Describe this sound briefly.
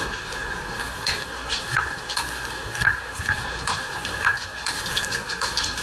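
Food prep in a glass bowl: a kitchen knife and utensils tap and scrape against the glass as chopped onion and cherry tomatoes go in, with scattered light clicks and one brief ringing tap.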